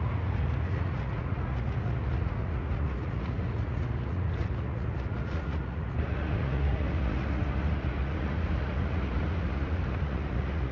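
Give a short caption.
Steady low engine drone over outdoor ambience.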